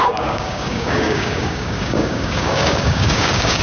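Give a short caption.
A bowler's running footsteps on the artificial turf of an indoor net as he runs in and bowls a cricket ball.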